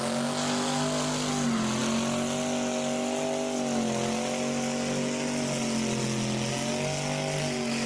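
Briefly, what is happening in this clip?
Engines of passing street traffic.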